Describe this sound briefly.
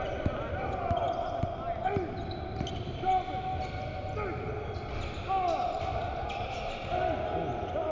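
Basketball dribbled and bouncing on a hardwood gym floor in repeated sharp knocks, with many short squeaks of sneakers on the court. Players' voices call out throughout, echoing in the large gym.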